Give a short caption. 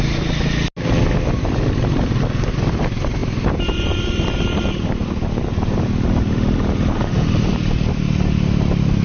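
Motorcycle engine running loudly and steadily.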